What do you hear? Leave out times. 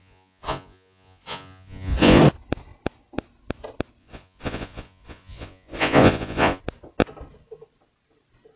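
Hand-tool clicks and cuts on an electrical extension cord being cut to length.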